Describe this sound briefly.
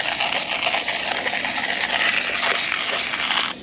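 Coffee being made.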